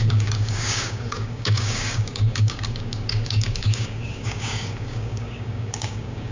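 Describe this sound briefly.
Computer keyboard typing.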